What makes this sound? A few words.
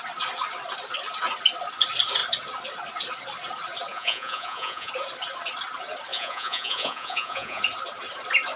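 ambient noise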